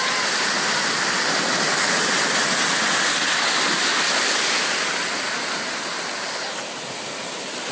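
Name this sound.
ocean surf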